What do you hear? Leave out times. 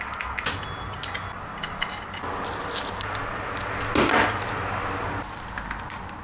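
Small clicks and light scraping of plastic parts being handled as an LED headlight's clear lens is turned and the housing is closed.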